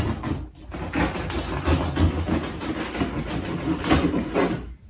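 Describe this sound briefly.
A knife sawing back and forth through the crisp, crackling crust of a rustic loaf. The crust gives a fast crunchy rasp in three long stretches.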